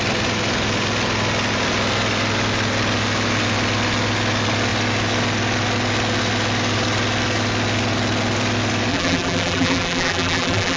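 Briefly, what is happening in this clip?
Versatile 900 tractor's straight-piped diesel engine running loud and steady while it pushes deep snow with a front blade.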